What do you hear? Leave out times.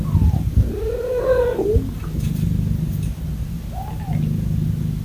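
A domestic cat purring softly and steadily, with short meows over it.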